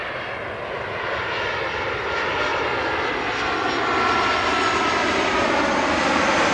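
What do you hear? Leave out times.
Boeing 737-800's CFM56-7 turbofan engines on landing approach passing low by.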